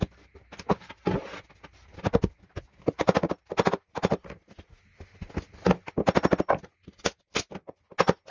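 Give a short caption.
Hand tools and wood pieces being handled on an OSB stair tread: irregular knocks, taps and clicks.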